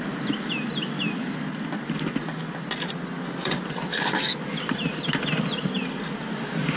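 Metal grill tongs and a carving fork click and clatter a few times while lifting a cooked chicken off a kettle grill's grate onto a wooden cutting board, with one louder clack a little before the middle. Small birds chirp in the background, in quick falling chirps.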